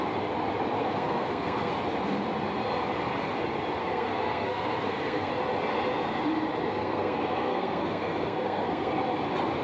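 Freight train of autorack cars rolling past steadily over the crossing.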